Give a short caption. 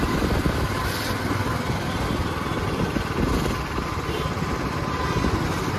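Motorbike ride through city traffic at night: a steady, fluctuating mix of the bike running, wind on the microphone and other vehicles on the road.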